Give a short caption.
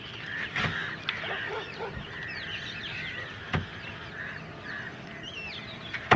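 Many birds calling at once in a steady chorus of short chirps and calls. A few sharp knocks cut through it.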